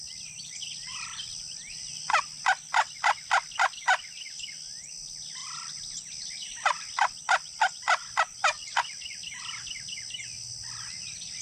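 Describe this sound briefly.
Wild turkey yelping.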